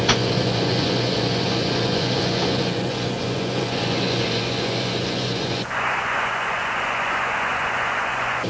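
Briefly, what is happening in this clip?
Steady hiss and hum of a radio channel carrying no speech.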